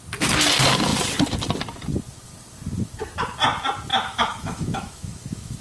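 Homemade PVC air cannon (a burrito blaster) fired by its solenoid valve: a sudden blast of compressed air and ice water, hissing and splashing for about a second and a half. A couple of seconds later a man laughs and whoops.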